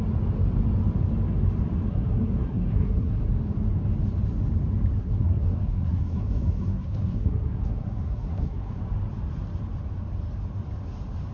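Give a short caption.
A car waiting quietly at a stop.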